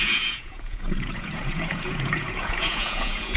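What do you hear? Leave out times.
A scuba diver breathing underwater through a regulator.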